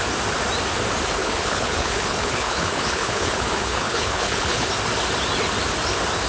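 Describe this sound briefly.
Small stream cascade pouring over rocks, a steady rush of water. Scattered short bird chirps come and go over it, with a steady high-pitched insect drone behind.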